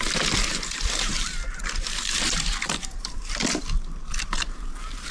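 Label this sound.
rustling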